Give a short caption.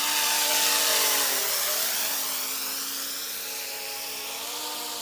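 3D-printed electric quadcopter in flight, its brushless motors and propellers whining steadily.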